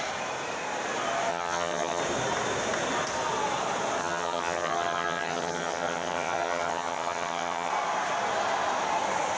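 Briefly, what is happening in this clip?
Arena crowd of hockey spectators talking and calling out as a fight breaks out on the ice, a steady hubbub of many overlapping voices.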